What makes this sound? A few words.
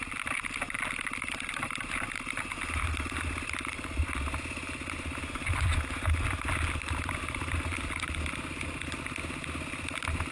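dirt bike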